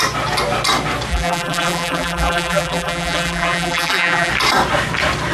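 Two rubber Zoom Groom curry brushes worked through a boxer's short coat: faint rubbing with scattered light clicks, the two loudest about three and a half and four and a half seconds in.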